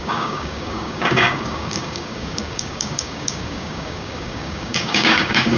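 Handling of a fabric-braided 3.5 mm AUX cable with metal plugs: rustling of the braided cord, then a quick run of about five sharp, high metallic clicks from the metal plugs about two and a half seconds in, and another rustle near the end as the cable is laid on the table.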